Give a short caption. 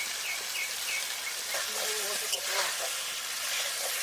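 Spice paste frying and sizzling in a steel kadai, stirred with a metal spatula that clacks and scrapes against the pan.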